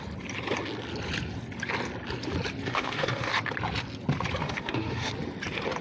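Water sloshing and splashing around a dragon boat's hull as the crew's paddles dip lightly, with a few sharper splashes between about two and a half and four seconds in.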